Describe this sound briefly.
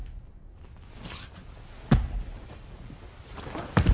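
A judo-style throw on a gym mat.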